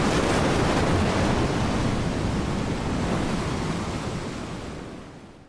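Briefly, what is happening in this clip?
Ocean surf breaking against a rocky shore, with wind rumbling on the microphone.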